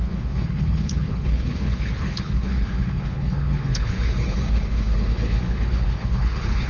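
Close-up mouth sounds of a man chewing a burrito, with a few sharp wet clicks, over a steady low rumble inside a car.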